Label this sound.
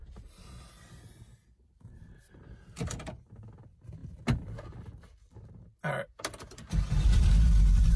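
van engine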